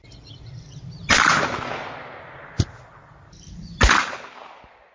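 Two sharp bangs about two and a half seconds apart, each trailing off quickly, with a fainter click between them: a 9mm Luger FMJ cartridge going off outside a gun barrel, with nothing to contain the blast.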